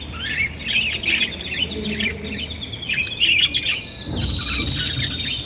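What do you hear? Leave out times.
A flock of caged budgerigars chattering without pause: dense chirps, squawks and warbles.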